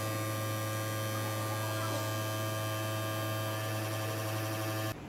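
Steady electrical hum, strong and low with many even overtones above it. It cuts off abruptly about five seconds in, leaving a quieter hiss.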